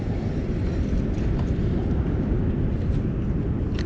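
Steady low rumble of wind buffeting the microphone, with one sharp click near the end.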